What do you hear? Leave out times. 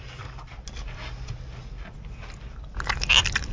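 A person eating from a paper plate with a fork: faint clicks and quiet chewing.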